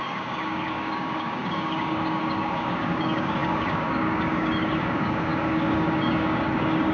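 City street ambience: a steady hum of traffic and machinery, with small birds chirping many times over it.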